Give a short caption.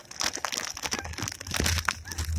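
Plastic wrapper crinkling and rustling in irregular bursts.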